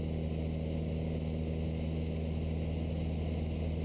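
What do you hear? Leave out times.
Cessna 152's four-cylinder Lycoming engine and propeller droning steadily in flight, heard from inside the cockpit.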